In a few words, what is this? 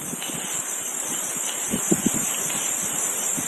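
handling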